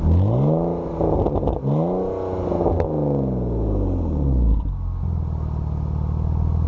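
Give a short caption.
1999 BMW 323i's inline-six through an aftermarket Magnaflow exhaust, heard at the tailpipes. It idles with a mild rumble.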